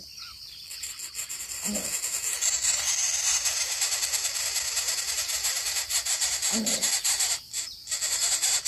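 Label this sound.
coucal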